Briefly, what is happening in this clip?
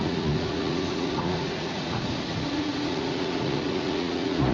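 Hydraulic CNC pipe bending machine running: a steady hydraulic pump hum with a whine that drops out and returns as it works through its cycle, with a few light knocks.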